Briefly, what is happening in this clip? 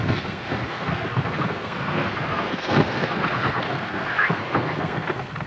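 Strong wind rushing across open ice and buffeting the microphone.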